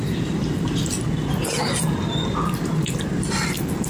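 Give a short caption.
Eating khichdi by hand: wet chewing and lip smacks with scattered small clicks, and fingers squishing soft rice on a steel plate.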